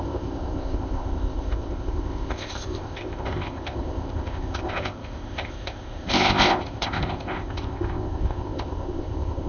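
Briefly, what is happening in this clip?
JCB 3DX backhoe loader's diesel engine running steadily while the machine digs and loads.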